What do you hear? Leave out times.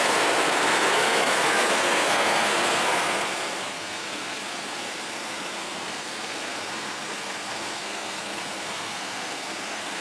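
Waterfall rushing in a steady, even roar of water.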